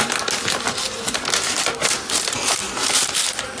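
Paper mailer and cardboard packaging rustling as it is handled and opened, with its contents pulled out: an irregular run of crackles and rustles.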